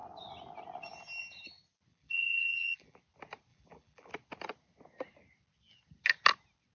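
Battery-powered portable espresso maker: a steady hum stops about one and a half seconds in, then the unit gives one short high beep, followed by a run of plastic clicks and knocks as its top cap is twisted open.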